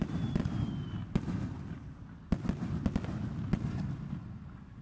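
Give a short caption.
Fireworks display: aerial shells and ground effects going off in quick succession, sharp bangs over continuous low booming.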